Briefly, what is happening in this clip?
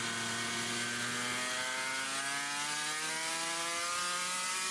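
Racing motorcycle engine heard from on board at full throttle, its pitch climbing and falling as it accelerates and brakes through corners, with abrupt jumps in pitch at gear changes several times. Wind rush over the fairing hisses beneath it.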